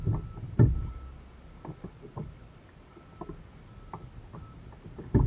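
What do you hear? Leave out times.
Irregular knocks and water slaps against a plastic sit-on-top kayak's hull as it rocks on the water.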